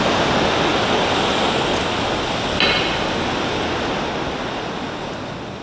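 An even rushing noise, like surf or wind, swells in and then slowly fades away, with a single sharp click about two and a half seconds in.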